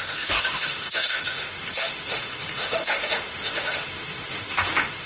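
Squid simmering at a boil in an aluminium yukihira pan under a perforated metal drop lid: the broth bubbles up around the lid with irregular pops and light metallic clicks.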